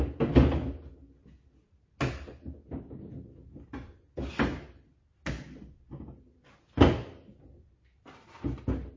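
Bar clamps being undone and wooden boards and clamps handled and set down on a folding table: a series of about seven sharp clunks and clatters. The loudest come about half a second and about six and a half seconds in.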